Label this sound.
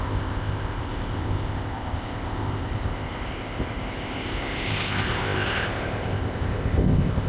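road traffic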